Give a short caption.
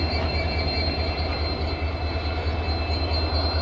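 Diesel locomotive of a container freight train running steadily: a constant low engine rumble with a thin steady high whine above it.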